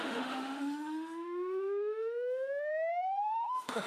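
A siren-like wailing tone that rises steadily in pitch for nearly four seconds, then cuts off abruptly.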